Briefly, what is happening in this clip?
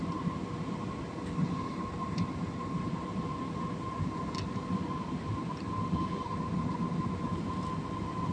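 Jet airliner cabin noise in flight: a steady deep rumble of engines and airflow, with a faint steady whine held above it.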